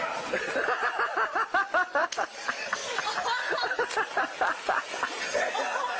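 A splash in pool water at the start, then people laughing hard in quick repeated bursts.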